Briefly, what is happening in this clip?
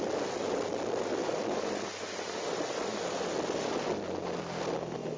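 KTM 990 Super Duke's V-twin engine under way at track speed, largely covered by heavy wind rush on the bike-mounted microphone.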